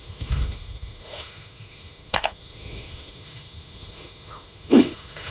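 A field cricket singing steadily, a high rapidly pulsed chirping trill. A sharp double click comes about two and a half seconds in, and a louder short knock about five seconds in.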